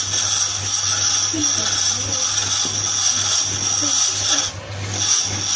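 Wood turning on a homemade lathe: a hand-held chisel cutting into a spinning block of wood as it is shaped into a spinning top, a continuous scraping hiss over the lathe's steady hum. The cutting eases for about half a second around four seconds in, then resumes.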